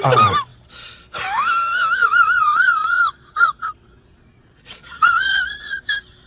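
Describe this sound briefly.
A person making high-pitched, warbling wordless vocal sounds in three bursts.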